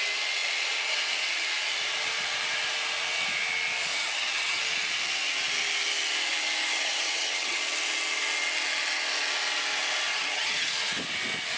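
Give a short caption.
Electric shearing handpiece running steadily as it cuts through alpaca fleece.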